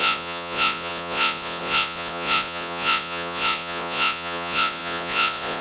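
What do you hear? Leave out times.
Brass rifle-case manufacturing machines running. First a case-processing machine clatters unevenly over a low hum.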